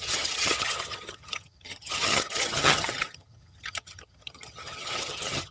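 Thin plastic carrier bag crinkling and rustling in irregular bursts as a wet, tangled gill net is pushed and packed down into it by hand.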